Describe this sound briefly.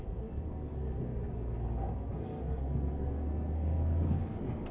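Inside an SOR C 9.5 diesel bus on the move: the engine runs with a deep drone over cabin rattle.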